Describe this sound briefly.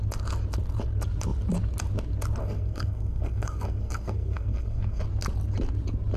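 Crisp panipuri (puchka) shells crackling and crunching as fingers break them open and fill them, close to the microphone.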